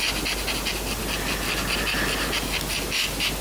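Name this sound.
paintbrush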